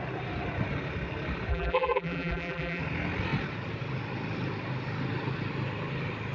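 Motorcycle engine running steadily under way, with wind rush, and one short horn beep about two seconds in.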